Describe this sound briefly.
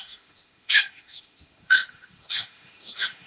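A dog barking repeatedly in runs of short, sharp barks, with brief pauses between the runs.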